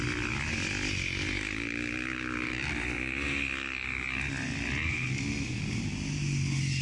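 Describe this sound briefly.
Several motocross bikes on the track, their engines revving up and dropping back again and again as the riders accelerate, shift and brake through corners and jumps.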